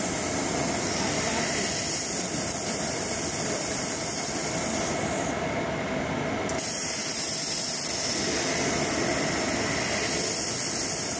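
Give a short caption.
CNC gantry cutting machine's torch cutting steel plate.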